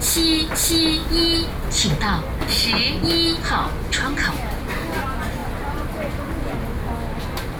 Bereau of Consular Affairs, Taipei City - broadcasting
Waiting for passport, Counter broadcasting, Sony PCM D50 + Soundman OKM II
Taipei City, Taiwan